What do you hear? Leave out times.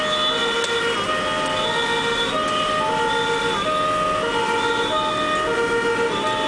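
German two-tone fire-engine siren (Martinshorn) sounding continuously, heard from inside the cab. It steps back and forth between a lower and a higher pitch in a steady rhythm, over the vehicle's road and engine noise.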